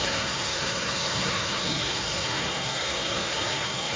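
Steady machine drone, an even whirring noise with a constant hum in it, unchanging throughout.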